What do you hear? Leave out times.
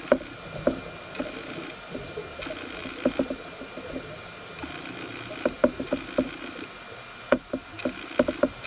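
Underwater recording on a scuba dive.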